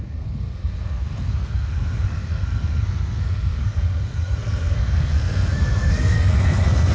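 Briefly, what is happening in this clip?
Jet airliner's engines spooling up to takeoff power.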